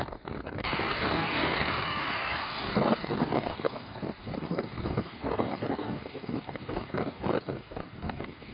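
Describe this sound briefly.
Tractor engine running under load while a rotary tiller churns through a flooded paddy field, with the slosh and splash of water and mud.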